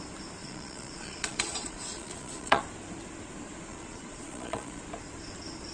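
Steel dishes clinking as curry is served onto a steel plate of rice: a few light clicks and one sharp clink about two and a half seconds in, over a steady background hum.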